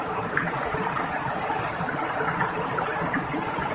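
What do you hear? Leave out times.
Shallow rocky mountain stream flowing and splashing over small cascades between boulders: a steady, even rush of water.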